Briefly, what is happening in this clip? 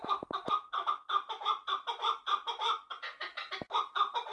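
Chukar partridge calling.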